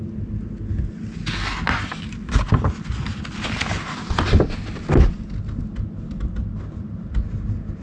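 Pages of an old 1960s paper magazine handled and opened by hand. Dry paper rustles and crinkles from about one and a half seconds in, with sharp crackles; the loudest comes just before the rustling stops. A few light paper ticks follow.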